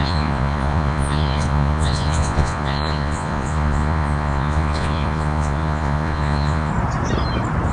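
Short, high-pitched bird calls in small falling clusters, repeating every second or so, from a bald eagle and the smaller birds mobbing it overhead, over a steady low background rumble.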